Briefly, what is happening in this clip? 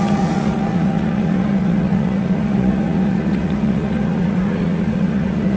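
A steady low machine hum on one held pitch, with fainter higher tones above it.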